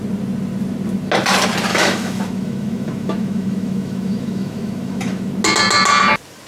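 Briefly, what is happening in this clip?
Electric stand mixer with a steel bowl and dough hook running with a steady hum while bun dough is mixed.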